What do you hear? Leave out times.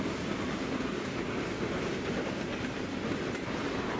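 Steam-hauled passenger train rolling past, its carriage wheels clacking steadily over the rail joints.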